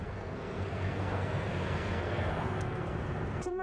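A motor vehicle going by: a steady rush of engine and road noise that builds toward the middle and cuts off suddenly near the end, where a voice begins.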